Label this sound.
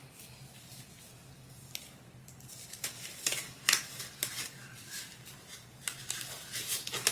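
object handling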